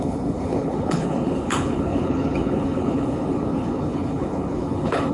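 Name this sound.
glass cup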